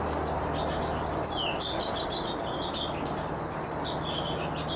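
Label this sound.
finch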